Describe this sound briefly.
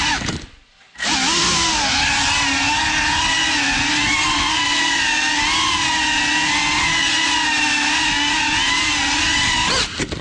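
GEPRC Cinelog35 cinewhoop quadcopter's motors and propellers whining, the pitch wavering up and down with the throttle.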